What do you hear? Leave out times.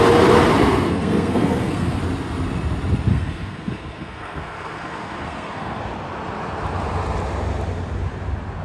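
Blue Bird Vision school bus engine accelerating as the bus pulls away and passes close by.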